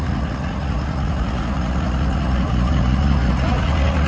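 Lifted Ford F-250 pickup's engine running at idle, a loud, steady deep rumble that builds slightly.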